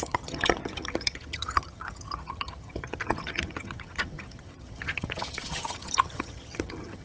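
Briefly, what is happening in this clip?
A person eating raw stingray liver: close-up wet biting and chewing of the soft liver, with many small mouth clicks and smacks.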